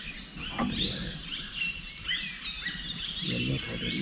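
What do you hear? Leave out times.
Several forest birds chirping and calling at once, a dense chorus of short high chirps and quick little glides.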